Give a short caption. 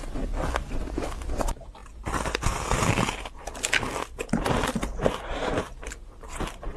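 Close-miked crunching and chewing of ice. First comes dense, continuous crunching of mouthfuls of shaved ice.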